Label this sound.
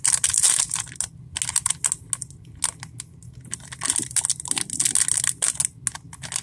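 card pack wrapper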